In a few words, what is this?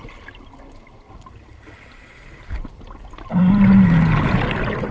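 water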